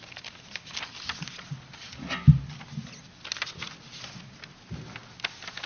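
Sheets of paper rustling and clicking as they are handled, with scattered small taps and one louder low thump about two seconds in.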